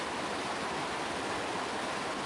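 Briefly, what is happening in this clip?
Shallow rocky stream rushing and babbling over boulders, a steady even flow.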